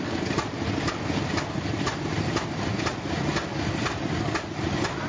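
Antique tractor engine idling steadily, with sharp, regular beats about twice a second over a low rumble.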